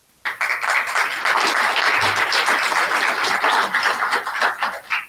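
Audience applauding: a dense patter of many hands clapping starts about half a second in and thins to a few scattered claps near the end.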